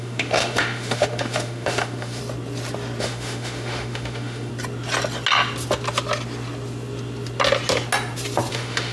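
Scattered clinks and knocks of a NutriBullet blender's cup, blade base and motor base being handled and fitted together, over a steady low hum.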